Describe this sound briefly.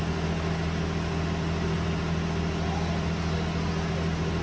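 An engine running steadily at idle, a constant low hum that does not change.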